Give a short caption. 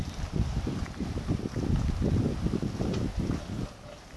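Wind buffeting the phone's microphone outdoors on a breezy coast.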